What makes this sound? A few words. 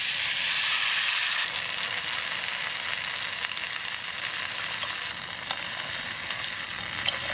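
sizzling beef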